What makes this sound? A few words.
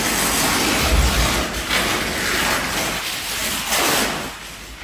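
paper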